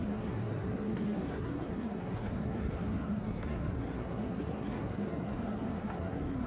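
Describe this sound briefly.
Steady background noise inside a large aircraft hangar: an even rumble with a constant low hum and faint distant voices.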